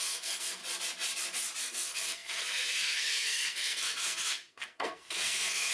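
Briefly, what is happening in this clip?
Hand sanding a southern yellow pine board with 120-grit sandpaper wrapped on a small block, smoothing a sawn edge.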